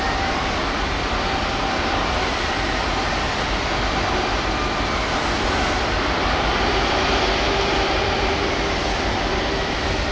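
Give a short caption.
Steady shipyard machinery din.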